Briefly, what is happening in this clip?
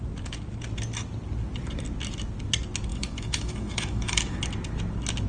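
Light metallic clicks and ticks as small screws are turned by hand into a graphics card's low-profile steel bracket.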